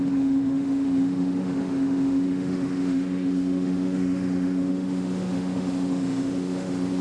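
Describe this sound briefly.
Sea-Doo personal watercraft's engine running at a steady, unchanging pitch while underway, with the hiss of spray and wind over it.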